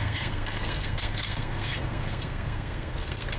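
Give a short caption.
Scissors snipping through a stapled stack of several sheets of paper, a quick series of short cuts with the blades' clicks following a leaf outline.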